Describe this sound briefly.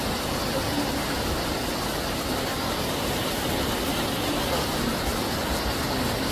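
Steady rush of a mountain stream's flowing water, an even loud hiss.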